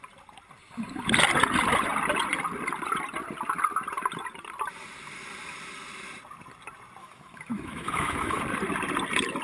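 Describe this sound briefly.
Scuba diver's regulator exhaling, heard through an underwater camera housing.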